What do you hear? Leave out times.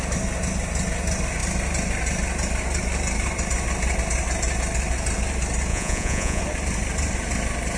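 1954 Willys pickup's engine idling steadily with the hood open.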